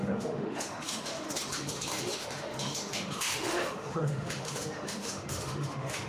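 Crackling and clicking of a boxed chess set's packaging being handled and opened: a run of short rustles and clicks, with one louder rustle about three seconds in.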